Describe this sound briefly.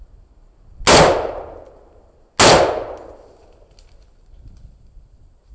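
Three shots from a scoped hunting rifle fired at a wild boar.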